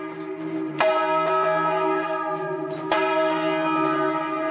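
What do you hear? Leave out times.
Large bronze church bell swung by hand.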